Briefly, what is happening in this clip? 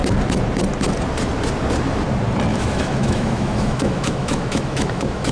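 Cleaver chopping green onions on a thick round chopping block.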